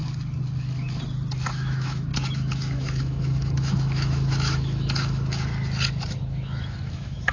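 Hands kneading fishing bait in a steel bowl, with scattered scrapes and clicks, over a steady low hum that stops just before the end.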